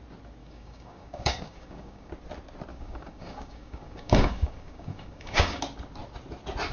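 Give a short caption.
Cardboard laptop box being handled and opened by hand: scattered knocks, scrapes and rustles of cardboard.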